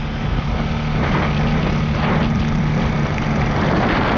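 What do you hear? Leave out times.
CFMOTO CFORCE 625S ATV engine running steadily under throttle at riding speed, with heavy wind rushing over the helmet microphone.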